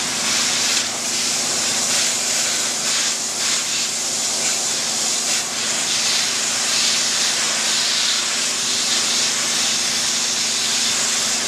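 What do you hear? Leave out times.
Densin high-pressure washer jet blasting water onto metal grating: a steady, loud hiss with a constant low hum beneath it.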